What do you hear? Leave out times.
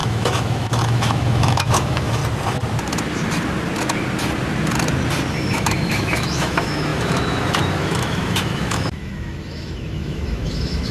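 Scissors cutting through a sheet of paper, a run of crisp snips and clicks.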